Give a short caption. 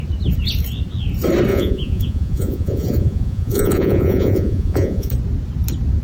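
Palette knife working thick acrylic paint over a metal saw blade: scattered light clicks and taps.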